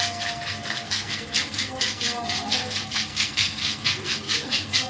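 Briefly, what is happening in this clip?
Massage percussion.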